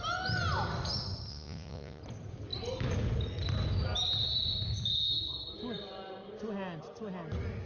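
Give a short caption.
Basketball bouncing on a hardwood gym floor during play, repeated knocks that echo in the large hall, mixed with players' indistinct voices.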